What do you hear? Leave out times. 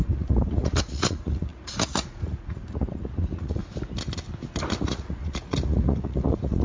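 Pneumatic roofing nail guns firing into an asphalt-shingle roof: sharp single shots at irregular intervals, a few dozen in all, over a constant low rumble.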